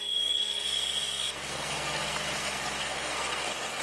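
Renault Ares tractor's diesel engine running close by, a steady hum. A high steady whine sits over it for about the first second and a half, then stops.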